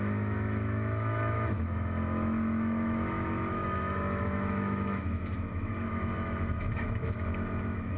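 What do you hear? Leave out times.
Racing car engine heard from inside the cockpit at race speed, its pitch climbing through the gears with short breaks at each gear change and falling away several times as it slows.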